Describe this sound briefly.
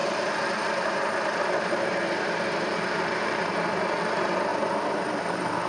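Military helicopter landing close by out of sight, its turbine engines and rotor running loud and steady, with a thin high whine over the rush of the rotor.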